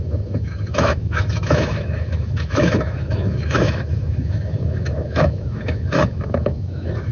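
Metal shovel blade chopping and scraping into hard clay soil through grass, about eight irregular strikes, some drawn out into short scrapes.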